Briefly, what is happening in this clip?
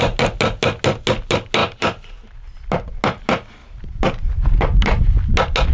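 Hammer driving nails into a timber post.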